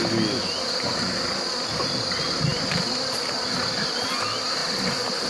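Steady high-pitched chorus of crickets singing at night, with a single faint click about two and a half seconds in.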